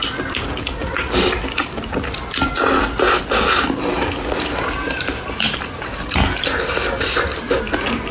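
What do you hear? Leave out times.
Close-miked eating of noodles: wet slurping.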